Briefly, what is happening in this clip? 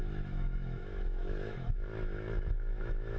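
Honda ATC 70 three-wheeler with a 140 cc four-stroke engine swap, revved hard under way. Its pitch climbs and drops several times as it is run up through the gears of its four-speed clutch gearbox.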